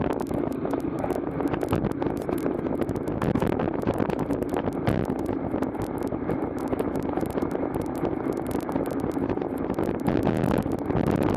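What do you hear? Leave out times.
Steady wind and road noise of a vehicle riding along a road at about 20 to 30 km/h, picked up by a mounted action camera.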